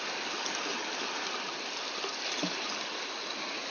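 Steady rush of flowing river water, with a few faint small ticks.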